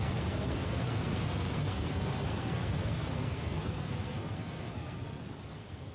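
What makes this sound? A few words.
water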